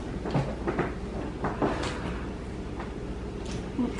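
Scattered light clicks and knocks of tableware being handled at a table: plates, glasses and a plastic syrup jug set down and moved.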